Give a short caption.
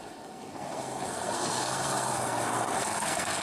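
Renault Clio Rally5 rally car approaching at speed on a gravel road.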